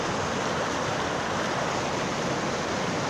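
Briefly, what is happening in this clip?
Shallow mountain stream rushing and splashing over boulders and stones, a steady even rush.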